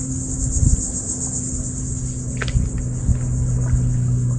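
Insects in the mangroves buzzing steadily, a high-pitched shimmer over a low steady hum, with a few faint knocks.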